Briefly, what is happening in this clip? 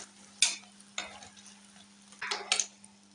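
Metal tongs clicking against a frying pan and wire strainer while fried spring rolls are lifted out of the oil: a few light, separate clacks.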